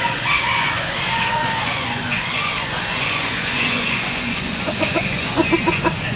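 Bantam rooster clucking, with a quick run of short clucks about four and a half to five and a half seconds in, over steady background noise.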